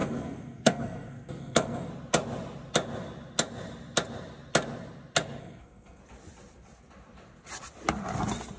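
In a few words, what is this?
hammer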